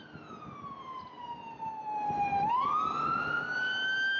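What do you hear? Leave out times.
Emergency-vehicle sirens wailing, rising and falling in pitch, in several clips cut one after another.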